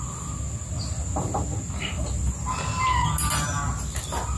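Chickens clucking, a short run of pitched calls about three seconds in, over a faint steady low hum.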